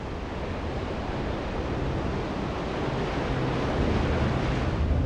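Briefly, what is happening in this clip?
Sea surf.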